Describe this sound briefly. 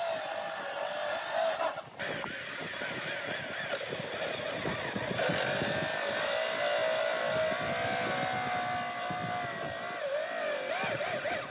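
Corded electric drill driving a hole saw through pine: the motor whines and its pitch wavers and sags as the saw bites into the wood. It stops briefly a few times between holes.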